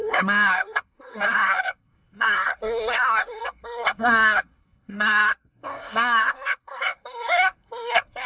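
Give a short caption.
Canada geese honking as a flock flies in toward the decoys, mixed with hunters' goose calls blown in answer.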